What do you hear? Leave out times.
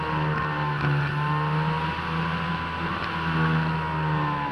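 Electric motor and propeller of an E-flite Mystique 2.9M RES sailplane running in flight, heard up close on board: a steady whine whose pitch drifts up and down, over wind rushing past.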